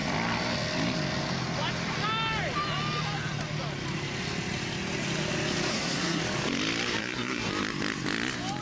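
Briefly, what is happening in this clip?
Quad bike (ATV) engine running as the machine is ridden, its pitch rising and falling with the throttle, with voices calling out now and then.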